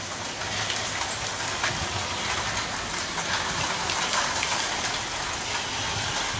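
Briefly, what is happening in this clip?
Heavy rain mixed with hail falling, a dense steady hiss peppered with many sharp ticks of hailstones striking.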